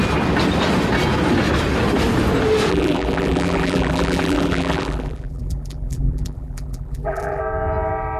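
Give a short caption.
Freight train tank cars rolling past close by, wheels clacking over the rail joints.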